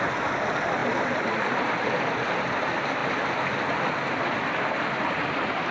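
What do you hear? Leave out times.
Water cascading over the rocks of an artificial park waterfall, a steady splashing rush.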